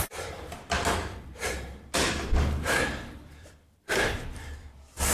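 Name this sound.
rowing machine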